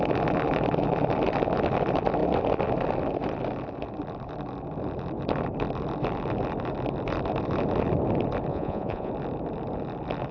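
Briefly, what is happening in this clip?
Wind rushing over the microphone and tyre noise on asphalt from a Trek Madone 2.5 road bike ridden at about 25 to 37 km/h, with a few sharp clicks from bumps.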